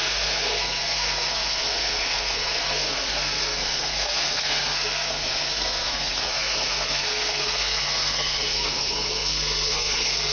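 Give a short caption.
Automatic flip-top cap closing machine running.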